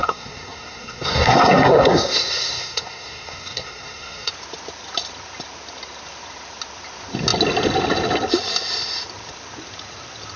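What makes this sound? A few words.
underwater bubbles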